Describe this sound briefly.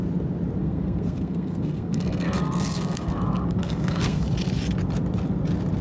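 Unboxing handling sounds.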